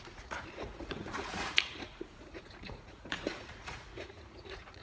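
A person chewing a mouthful of lettuce salad with the mouth closed: faint, scattered crunches and clicks, the sharpest about two seconds in.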